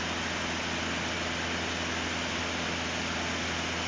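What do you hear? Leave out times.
Steady drone of a light touring aircraft's engine and propeller in flight, heard inside the cabin: a loud, even hum made of several steady low tones.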